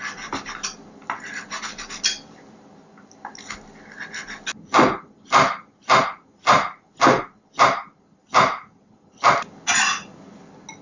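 Chef's knife on a wooden cutting board: quick, light tapping as it dices bacon, then about nine slow, evenly spaced chops as it slices button mushrooms.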